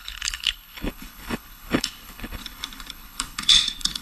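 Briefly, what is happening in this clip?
Lego Technic plastic parts clicking and clacking as they are handled and fitted together.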